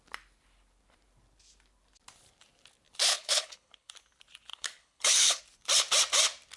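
Masking tape being pulled off the roll and torn in several short rasping strips, about two and a half seconds in and again near the end, as a 5 mm drill bit is wrapped to mark a depth stop of a few millimetres.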